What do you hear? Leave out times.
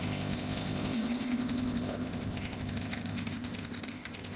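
Early-1960s Chevrolet 327 V8 with 11:1 compression and three two-barrel carburettors, in a 1923 Model T roadster pickup hot rod, running at a low idle with a loud, steady exhaust note as the car rolls slowly.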